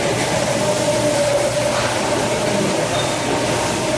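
Steady hum and hiss of supermarket background noise, with a faint steady tone that fades out past the middle.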